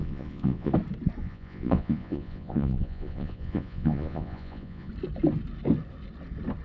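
Small waves slapping and knocking against the hull of an inflatable boat, in irregular dull splashes.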